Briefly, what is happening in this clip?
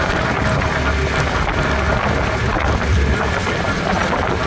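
Wind buffeting the microphone over road and engine noise while riding in an open-sided auto-rickshaw along a rough road.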